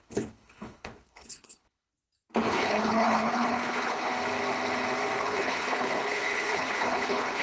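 A few light knocks as the lid and jar of an electric mixer grinder are handled, then, about two seconds in, the mixer grinder starts suddenly and runs at a steady hum, puréeing boiled spinach with water.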